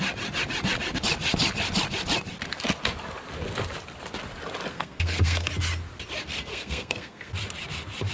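A hand saw cutting dead wood for firewood, stroke after stroke, in three runs with short pauses between them.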